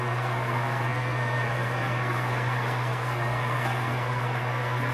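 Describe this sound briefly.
A small electric blower fan running steadily: an even low hum with a hiss of moving air.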